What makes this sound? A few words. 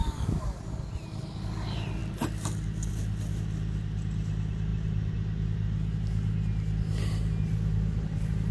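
model jet engine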